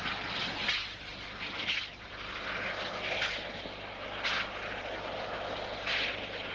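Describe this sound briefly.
U47 Mallet narrow-gauge steam locomotive working a train.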